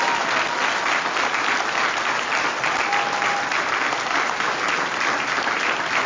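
Crowd applauding: many hands clapping at once, steady and loud.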